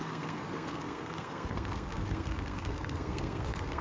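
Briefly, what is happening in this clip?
Wind buffeting the microphone in two long gusts, over a steady wash of rain and street traffic.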